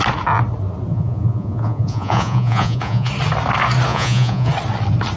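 Paper rustling and soft handling noises as the pages of a picture book are turned, over a low steady hum.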